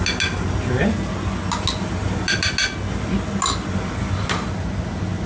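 A small spoon clinking against a glass jar and a ceramic plate as purée is spooned out during plating. About nine sharp clinks come in small clusters over a steady low hum.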